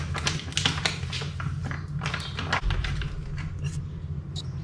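Plastic packet of instant fritter flour mix crinkling as it is handled and shaken out over a bowl, a quick run of small crackles, with a single low thump about three seconds in.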